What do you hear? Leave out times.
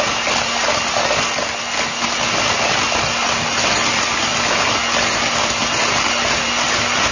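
Electric hand mixer running at a steady speed, its beaters whisking eggs and sugar in a glass bowl.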